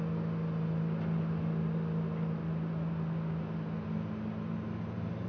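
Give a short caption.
Large diesel engine of a Komatsu PC2000 hydraulic excavator running under load as it digs and swings to load a haul truck; its note drops and recovers several times as the load changes.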